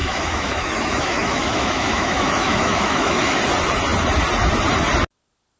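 Steady rushing of floodwater from the River South Esk spilling over its flood defences into a street; the sound cuts off abruptly a little over five seconds in.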